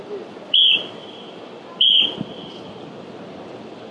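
Drum major's whistle blown twice in short, loud blasts about a second and a quarter apart, each a steady shrill tone: the cue to the marching band just before it starts playing.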